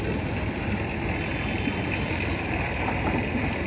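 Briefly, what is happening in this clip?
Machinery running with a steady low drone, unbroken throughout.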